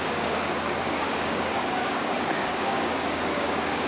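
Steady rush of falling water: an even, constant hiss with no breaks.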